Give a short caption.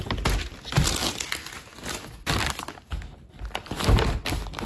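Plastic packaging and a paper shopping bag crinkling and rustling as packages are lifted out and handled, on and off with short pauses.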